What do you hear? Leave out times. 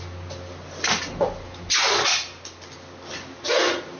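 Brown packing tape pulled and torn off the roll in several short, loud rips while it is pressed onto a cardboard parcel, with cardboard rustling between them.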